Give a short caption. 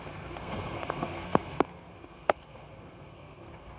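Shallow floodwater running and gurgling through a mat of wet leaves, with several sharp clicks and knocks as the waterlogged leaves are moved around in it.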